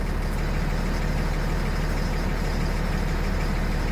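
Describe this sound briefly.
An LMTV military truck's diesel engine idling steadily, heard from inside the cab, while it builds pressure in the air tanks.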